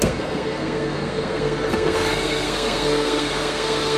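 The top-cover release latch of a Dell PowerEdge R740 server clicks once, sharply, about a quarter second in, as the cover is opened. Underneath runs the server's steady fan whir with a constant hum.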